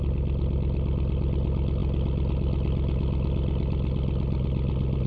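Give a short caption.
2003 Chevrolet Silverado engine catching on a cold start and running through a muffler-deleted 3-inch exhaust, with the muffler swapped for straight pipe.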